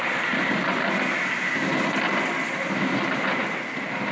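Fireworks display: a steady crackling hiss with a low rumble and a few sharp pops scattered through.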